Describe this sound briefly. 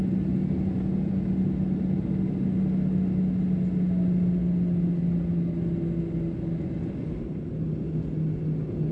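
Cabin noise inside a Boeing 737-800.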